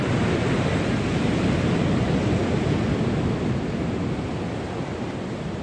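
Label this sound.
surf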